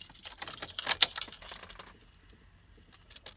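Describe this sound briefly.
A key ring jangling and clicking as the ignition key is fitted and turned in a Chevy Tahoe.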